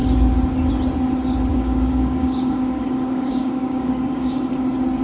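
GYS Powerduction 37LG water-cooled induction heater running while its loop inductor heats a truck wheel nut: a steady hum with several overtones, with a low rumble under it through the first half.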